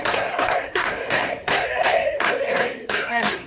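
Hands clapping in a quick, steady rhythm, about four claps a second.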